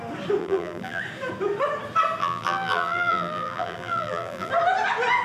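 Audience laughing and chuckling, mixed with wordless voice sounds.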